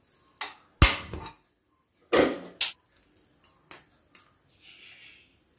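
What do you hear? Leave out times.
Cookware handling at a gas hob.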